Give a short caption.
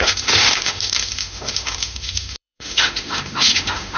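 Chickens clucking with a rooster crowing, over the small noises of hands working food in basins.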